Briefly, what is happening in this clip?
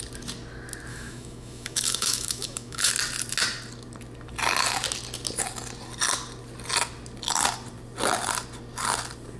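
A boy chewing spicy ramen noodles, with crackly, clicking mouth sounds that come in spells separated by quieter pauses.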